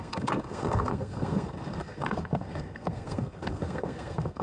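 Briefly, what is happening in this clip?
Irregular scraping, rustling and knocking of a pleated cabin air filter being bent and forced up into its plastic housing under a car's dashboard.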